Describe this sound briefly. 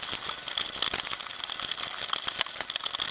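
Rustling and many small irregular clicks of wire bundles and plastic wire-management clips being handled and pulled inside a receiver chassis.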